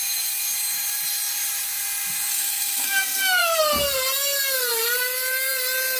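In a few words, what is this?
rotary tool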